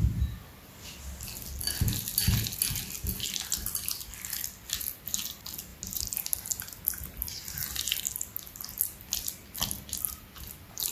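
A spoon stirring a thick ricotta and chocolate-chip mixture in a glass bowl: faint, irregular wet squelches and small clicks against the glass.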